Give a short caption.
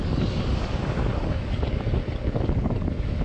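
Heavy, steady wind buffeting on an action camera's microphone on a moving adventure motorcycle, with the bike's engine running under it as a faint steady hum.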